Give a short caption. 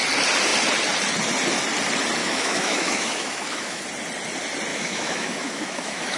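Small waves lapping and washing in shallow water, coming and going in swells.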